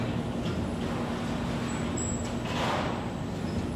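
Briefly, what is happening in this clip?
Bakery production line machinery running.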